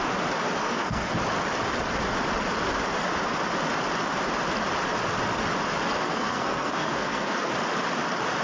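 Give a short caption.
Shallow river rapids rushing over rocks.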